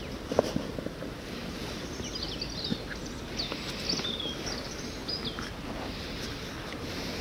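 Small birds chirping in short high calls, several in the middle stretch, over a steady outdoor background hiss. A few faint clicks come from fishing tackle being handled.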